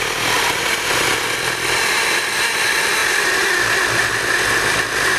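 Cordless one-handed mini chainsaw with an 8-inch bar running steadily under load as its chain cuts through a thick log.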